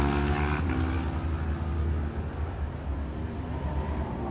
Jacksons Ln, Scarborough, UK - Gold Cup 2020 ...
Gold Cup 2020 ... twins practice ... Memorial Out ... dpa 4060s to Zoom H5 clipped to bag ...
11 September